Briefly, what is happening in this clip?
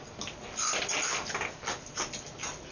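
Crunchy corn snack chips being chewed close to the microphone.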